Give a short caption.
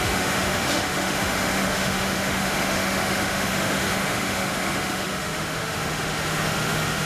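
Kawasaki Versys 650's parallel-twin engine running at a steady cruise, heard over a constant rush of wind and road noise.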